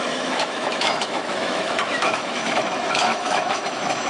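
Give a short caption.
Caterpillar D6R crawler dozer working, its diesel engine running under load while the steel tracks clank and the rear ripper tears through stony ground, with a constant rattle of knocks and crunching stones.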